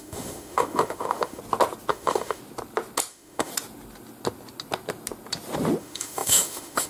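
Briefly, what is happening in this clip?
Plastic magazine of an airsoft shotgun being handled and pushed into the receiver: a run of light clicks and rattles.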